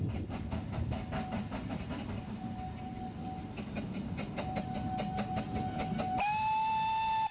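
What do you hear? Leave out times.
Narrow-gauge steam locomotive working, with a regular run of beats.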